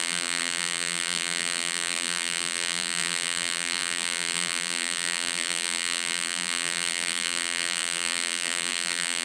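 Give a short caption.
Hydrostatic pressure-test pump running steadily, an even mechanical noise with no change in level, as it builds water pressure in the hose toward its burst point.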